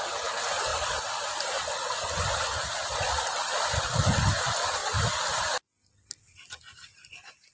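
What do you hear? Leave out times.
Shallow stream running steadily over rocks.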